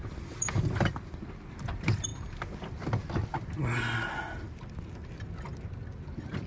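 Scattered knocks and clicks of lobster-fishing gear and catch being handled on a small boat's deck, with a brief rustling scrape about three and a half seconds in, over a steady low rumble.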